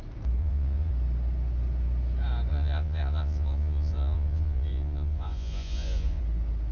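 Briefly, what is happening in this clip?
Truck engine droning steadily inside the cab while driving.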